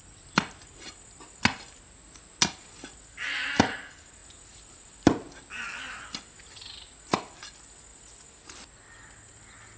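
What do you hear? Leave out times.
Wet mud being dug out and slapped down by hand, packed into a hole in a pond bank, giving a string of sharp slaps and wet thuds.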